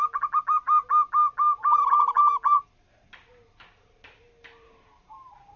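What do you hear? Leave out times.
Zebra dove (perkutut) calling.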